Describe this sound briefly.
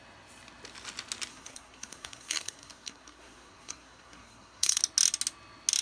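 Clicks and rattles from handling the opened air fryer's sheet-metal housing and its wiring.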